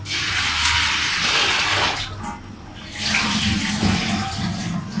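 Tap water running while chana dal is rinsed. It runs in two spells, with a short break a little after two seconds in.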